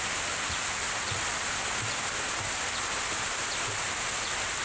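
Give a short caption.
Steady outdoor ambience: an even high-pitched hiss that does not change, with faint small ticks repeating through it.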